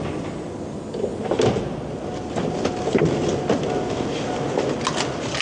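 Pickup truck door being opened and someone climbing into the driver's seat: a few separate knocks and rustles, then a quick run of sharp clicks near the end.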